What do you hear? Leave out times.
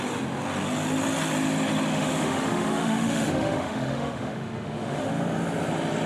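ATV engines revving hard as four-wheelers churn through a mud pit, the pitch climbing and dropping repeatedly with the throttle.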